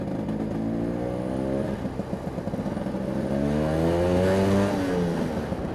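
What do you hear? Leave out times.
Vespa GS150 scooter's P200E 200cc two-stroke engine revving up under acceleration in first gear.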